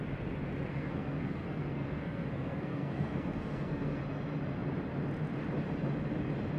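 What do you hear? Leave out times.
Empty well cars of a BNSF intermodal freight train rolling past, a steady rumble of steel wheels on rail.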